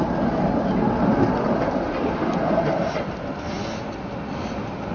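Tram passing close by: an even rumble of wheels on rails that slowly fades as it moves away.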